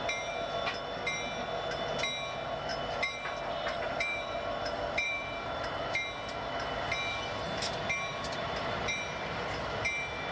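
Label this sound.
train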